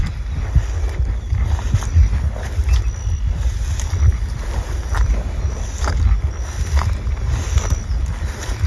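Footsteps and swishing through tall, dense marsh grass at a walking pace, roughly a step a second, over a steady low rumble of wind on the microphone.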